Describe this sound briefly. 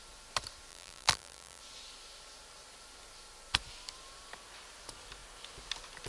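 Typing on a computer keyboard: a few single clicks early on.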